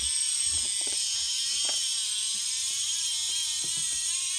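Fishing reel's drag whining as a hooked fish runs and pulls line off the spool, the pitch wavering up and down, with a few knocks mixed in. The drag is set light enough that the line risks running out.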